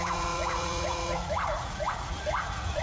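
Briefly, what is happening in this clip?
Vintage Volkswagen Beetles driving past in a street parade, with a steady low rumble of engines and traffic.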